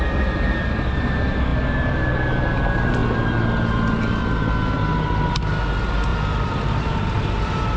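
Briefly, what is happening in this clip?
Ka-52 helicopter's twin turboshaft engines winding down on the ground. There is a steady rush of noise under a whine that falls slowly in pitch.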